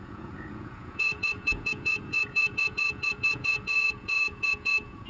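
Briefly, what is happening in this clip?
Motorcycle engines running and revving as a group of bikes rides together.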